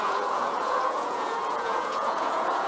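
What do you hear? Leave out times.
A large flock of caged laying hens clucking and calling all at once, many overlapping short calls forming a dense, continuous chorus.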